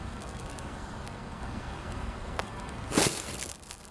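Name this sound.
road traffic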